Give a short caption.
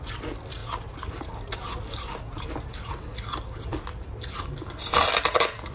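Biting and chewing soft, snow-like freezer frost: a rapid, irregular run of crisp crunches.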